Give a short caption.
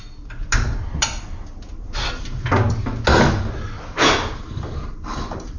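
Metal tools and parts of a valve-seat cutting machine being handled: irregular clunks, knocks and scrapes as the cutter head is moved and a T-handle tool is set down on the steel bed. A low steady hum lies underneath.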